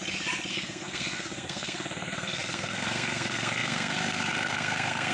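Small engine of a ces (katinting) longtail racing boat running at speed on the river, its rapid firing pulses growing steadily louder as the boat approaches.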